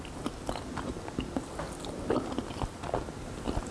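Close-miked mouth sounds of someone chewing soft gnocchi: small wet clicks and smacks, with a fork clicking against the plate as the next piece is speared.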